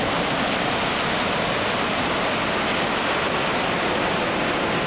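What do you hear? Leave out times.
Steady, even rushing of water and wind at the edge of shallow water over rippled sand.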